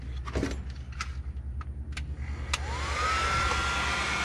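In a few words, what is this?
heat gun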